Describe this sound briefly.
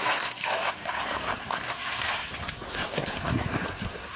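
Muddy pond water splashing and sloshing irregularly as a person wades through it and gropes about under the surface with her hands.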